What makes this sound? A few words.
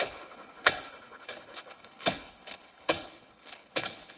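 breathing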